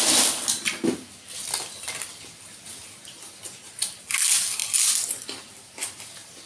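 Close-up eating sounds: food crunched between the teeth, with two loud crunches about four and a half and five seconds in. Fainter crackling and handling noises come near the start as food is picked from the plate.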